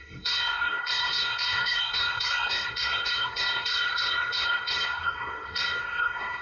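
A bell struck rapidly and repeatedly, about three strikes a second, each strike at the same pitch ringing on into the next. The strikes stop about six seconds in and the ringing fades.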